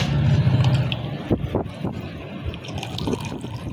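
Cooking oil poured in a thin stream into water in a pressure cooker, trickling into the liquid, with a couple of short clicks about midway.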